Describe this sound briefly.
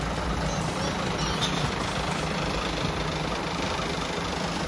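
Scania fire truck's diesel engine running steadily.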